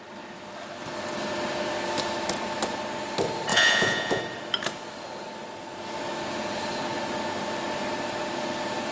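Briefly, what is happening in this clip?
Steady machine hum made of several fixed tones, with a few knocks and rattles from handling a boxed hydraulic motor and its cardboard and plastic packaging.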